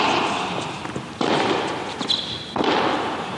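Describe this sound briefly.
Tennis rally on an indoor hard court, starting with a serve.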